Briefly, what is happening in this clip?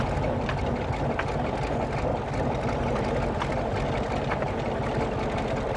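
Diesel engine of a narrow-gauge train running steadily as it rolls along, heard from the cab, with rattling and clicks from the running gear on the track.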